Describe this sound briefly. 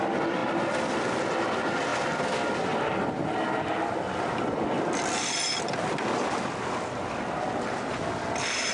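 Wind buffeting the microphone and water rushing and splashing past the hull of a small sailboat under way in choppy water.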